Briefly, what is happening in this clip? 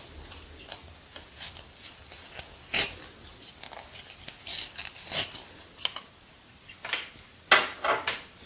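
Red cord being looped and pulled tight on a wooden lucet.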